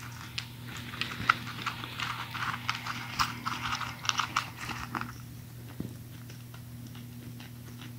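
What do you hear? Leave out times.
Guinea pig chewing and crunching food close up.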